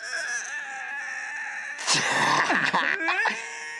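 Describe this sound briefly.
A man's put-on voice crying in pain: long, wavering, high-pitched wails and whimpers.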